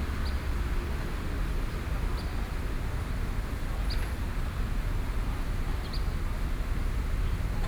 Lotus Pond, Kaohsiung - Standing beside the pool
Sound water-skiing facilities, Birdsong, The sound of water, Traffic Sound
Zuoying District, 新庄仔路2號, 15 May 2014, ~11:00